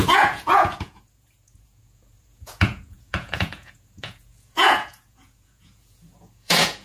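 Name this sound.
dog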